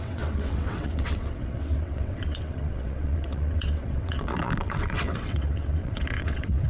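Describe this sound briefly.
Hands handling a Lightning McQueen toy car fitted with spiked add-on armour: small clicks, rubs and scrapes of the toy's parts and fingers.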